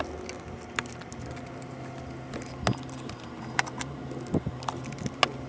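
Makita cordless impact driver briefly spinning up with a rising whine at the start as a coil-pack bracket stud is run out. Scattered metallic clicks and knocks follow as the tool is set down and the bracket is handled.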